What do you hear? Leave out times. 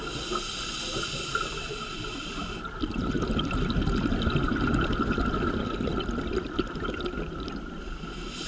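Scuba diver breathing through a regulator underwater.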